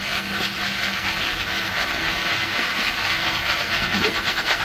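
Shaving brush scrubbing shaving cream on a wet face to build the lather: a faint, steady rustling hiss.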